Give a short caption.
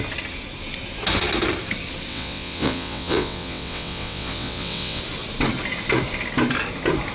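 Alpine coaster cart running down its metal track, clacking and rattling irregularly.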